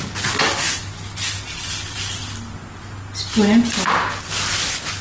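Thin plastic carrier bag rustling and crinkling in bursts as it is lifted out of a suitcase and set aside, with clothes being handled. A brief vocal sound comes a little after three and a half seconds in.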